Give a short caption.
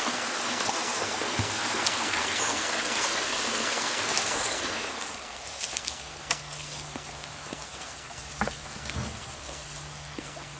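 Shallow stream trickling steadily.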